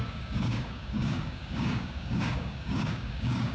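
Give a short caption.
Union Pacific Big Boy No. 4014, a 4-8-8-4 articulated steam locomotive, pulling away from a stop.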